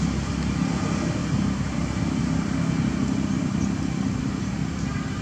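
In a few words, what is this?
engine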